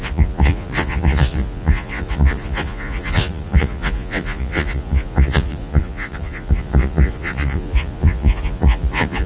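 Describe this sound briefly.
Pen nib scratching on paper in quick, irregular handwriting strokes.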